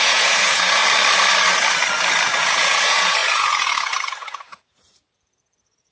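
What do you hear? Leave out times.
Electric chainsaw cutting into a tree trunk, its chain running through the wood with a steady, high, rasping whine.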